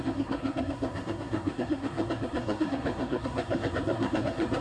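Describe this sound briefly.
Narrow-gauge steam locomotive approaching with its train of coaches, its working beat and running noise growing steadily louder as it draws near.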